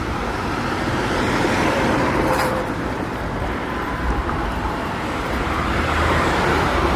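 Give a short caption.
Street traffic: cars passing on a town road, three passes rising and fading over a steady low rumble.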